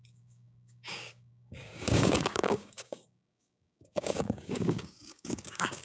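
Handling noise from a phone being moved about: bursts of rustling with sharp knocks and clicks, starting about one and a half seconds in after a faint steady hum.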